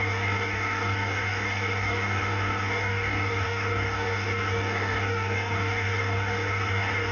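Electric potter's wheel motor running steadily: a constant low hum with a couple of thin, steady high whines above it.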